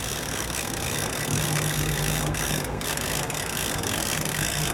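Fishing reel being cranked steadily against a hooked fish, its gears clicking, over a steady low hum of the boat's engine.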